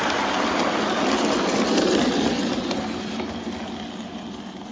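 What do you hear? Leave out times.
Battery-powered LGB Stainz G-scale locomotive running on garden-railway track, its electric drive and wheels making a steady running noise with a few light clicks.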